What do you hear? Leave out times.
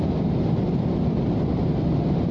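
Steady cabin noise of a Boeing 737 airliner in flight: a continuous deep rush of jet engines and airflow heard through the fuselage.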